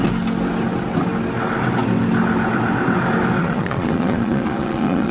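Car engine running steadily while driving, heard from inside the cabin, with a few faint rattles.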